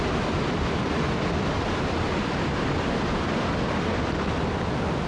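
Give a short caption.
Steady rushing of a river running over rocks in a gorge, an even wash of water noise with no breaks.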